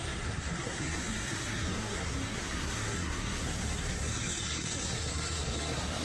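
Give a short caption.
Road traffic heard from a moving bicycle: a steady low rumble with several motor vehicles going by.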